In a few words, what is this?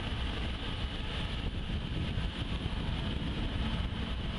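street traffic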